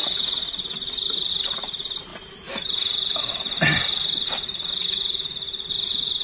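Crickets chirping in a steady, high-pitched trill that breaks off briefly about two seconds in and then carries on. There are a few soft knocks, the loudest a little past the middle.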